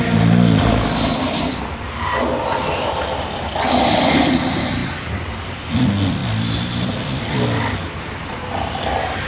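People snoring in their sleep, one long snore every two to three seconds.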